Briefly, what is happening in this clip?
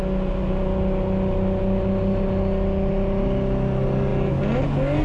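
Nissan Skyline R32 GT-R's twin-turbo RB26DETT inline-six heard from inside the cabin while driving.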